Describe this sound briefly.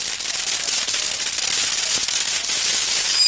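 Ground firework fountains spraying sparks with a continuous loud hiss, broken by scattered sharp pops and crackles.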